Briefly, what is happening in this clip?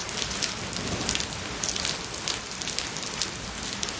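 Steady heavy rain.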